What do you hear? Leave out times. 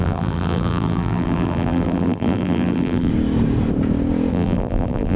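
Motorcycle engine running with road and wind noise, heard from the rider's seat.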